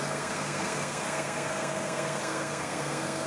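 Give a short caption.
Mazak Integrex i-200ST multi-axis CNC turning and milling center running a machining cycle, with flood coolant spraying on the work and a steady hum from the spindles.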